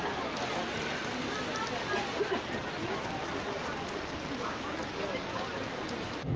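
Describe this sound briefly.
Heavy rain falling: a steady, even hiss of raindrops.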